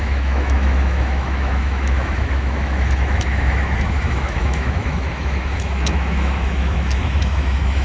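Steady city traffic noise, a continuous low rumble of road vehicles, with wind rumbling on the microphone.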